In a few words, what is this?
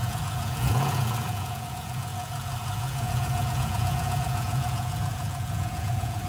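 car engine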